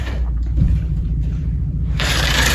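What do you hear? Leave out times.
Light scuffs and a sliding hiss from a flat mop pushing a plastic Tupperware lid across a hardwood floor.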